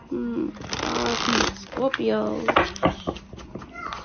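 A deck of tarot cards being shuffled by hand: a brief rush of riffling about a second in and several sharp taps of the cards near the end, with a voice murmuring in the background.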